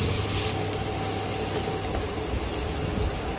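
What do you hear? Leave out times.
Butter sizzling in a stainless steel pan, with sliced garlic frying in it, and a wooden spatula stirring and scraping now and then.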